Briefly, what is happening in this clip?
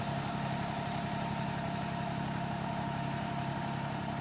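Kubota BX compact tractor's three-cylinder diesel engine running steadily.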